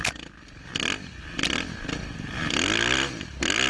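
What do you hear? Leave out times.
Dirt bike engine revving hard, its pitch rising and falling over and over as it is throttled and shifted through the gears, with a few brief sharp drops in level. Heard from a helmet-mounted camera, with steady wind rush over the engine.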